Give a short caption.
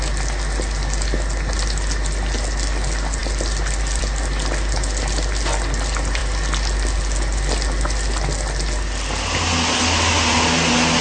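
Pot of salmon fish soup at a full boil: steady bubbling with many small pops over a low steady hum.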